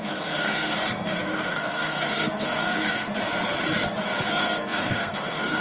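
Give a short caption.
A power tool working wood.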